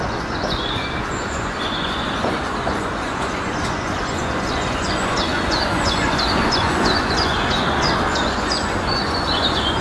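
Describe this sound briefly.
Street traffic with cars and trams passing, a steady rush of road noise.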